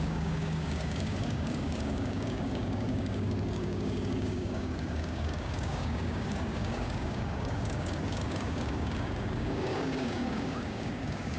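Supercharged hot rod engine idling with a steady low note, shifting briefly about nine seconds in.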